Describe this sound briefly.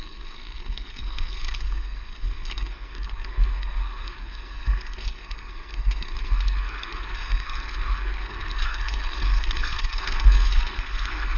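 Wind buffeting a handlebar-mounted camera on a mountain bike riding down a dirt trail, a heavy rumble that surges and fades, with knocks and rattles from the bike going over bumps and tyre noise on the dirt.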